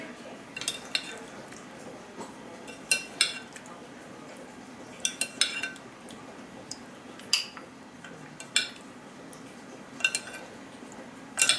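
A metal spoon clinking against ceramic bowls while meat and soup are ladled from a serving bowl, in short scattered clinks every second or two, some in quick pairs. A low steady hum lies underneath.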